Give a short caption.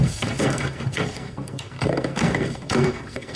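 Plastic clicks and knocks of a Rollo thermal label printer being handled: the lid opened and the inner parts and latches worked by hand.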